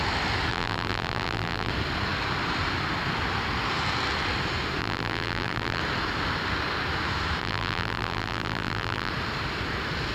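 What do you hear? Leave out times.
RS-25 liquid-hydrogen/liquid-oxygen rocket engine firing steadily during a hot-fire test: a loud, continuous rushing noise that holds even throughout.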